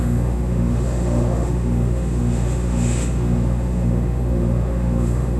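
A steady low mechanical hum with a faint, even pulse, like a fan or appliance motor running, with a brief soft rustle about two and a half seconds in.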